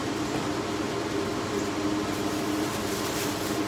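A steady mechanical hum holding a few constant pitches, with faint rustling in the second half.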